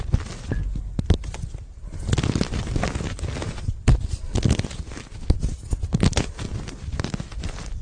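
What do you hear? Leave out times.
Dyed gym chalk crushed by hand: dense crunchy, crispy crackling with many sharp snaps as chunks break and crumbs are squeezed in the palms, in repeated bouts with brief lulls between squeezes.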